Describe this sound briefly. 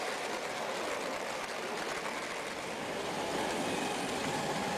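Vintage model trains running close by on metal tabletop track: a steady clattering rattle of wheels and motors.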